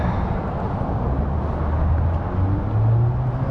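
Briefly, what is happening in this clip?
Steady low outdoor rumble of road traffic.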